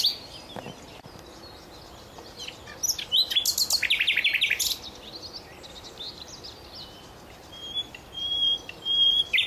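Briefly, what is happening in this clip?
Common nightingale singing.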